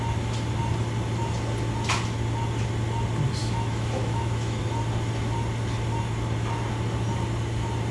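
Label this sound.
patient monitor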